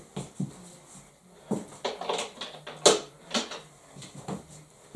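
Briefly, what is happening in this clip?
Someone rummaging through things while looking for a guitar slide: irregular knocks, clicks and rustles of objects being moved and handled.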